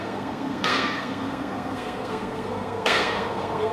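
Two sharp knocks with a short metallic ring, about a second in and again near the end, over a steady background hum.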